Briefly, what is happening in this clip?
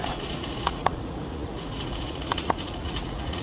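Arc welding on a steel angle-bar roof truss.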